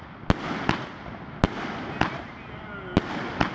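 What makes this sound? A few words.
firework cake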